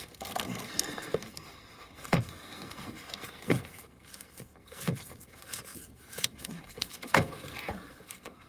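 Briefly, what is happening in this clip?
Scattered clicks, knocks and rustling of gloved hands working a throttle body free, unhooking its cable, air hose and plastic electrical connector. The engine is off.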